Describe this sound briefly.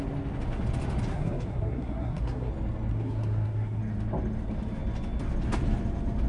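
Cabin sound of a Scania Citywide diesel-electric hybrid city bus under way, heard from the rear seats.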